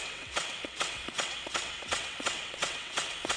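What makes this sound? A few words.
airsoft gun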